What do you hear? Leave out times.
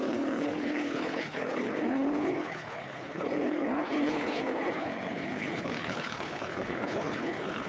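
Kawasaki KXF four-stroke single-cylinder motocross bike engine heard on board, revving up and down as it is ridden hard over a dirt track.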